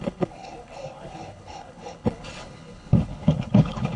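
A quiet sip of cider from a glass, air drawn softly through the mouth while tasting. About three seconds in come two sharp clicks.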